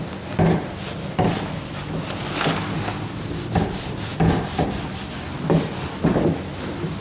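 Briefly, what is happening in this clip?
A whiteboard being wiped clean with a cloth eraser: irregular rubbing and swishing strokes across the board surface, broken by a few sharp knocks.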